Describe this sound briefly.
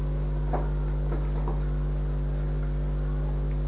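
Steady electrical hum, low and even, running throughout.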